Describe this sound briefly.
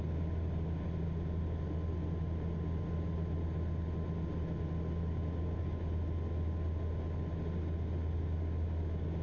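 Cabin noise of a Saab 340 turboprop airliner in flight: a steady, deep propeller drone with a low hum and its overtone, over a layer of rushing air noise.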